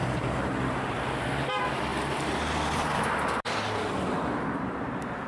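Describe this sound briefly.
Car engine running as a vehicle passes along the road, with low engine tones that shift in pitch, over a steady loud rushing noise.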